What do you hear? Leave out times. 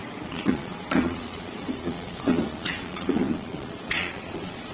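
Raw chicken pieces hitting hot oil and onions in a frying pan and sizzling, the sizzle starting suddenly and slowly dying down. A spatula stirs them, clacking and scraping against the pan.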